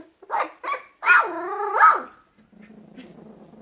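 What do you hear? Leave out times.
A litter of young puppies play-fighting, giving short yips and barks.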